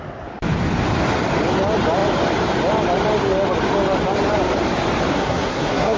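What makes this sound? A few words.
rushing water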